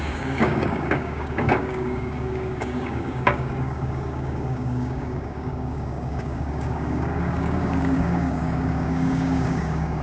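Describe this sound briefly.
Diesel engine of a Kato crawler excavator running steadily under hydraulic load while it digs and swings wet mud.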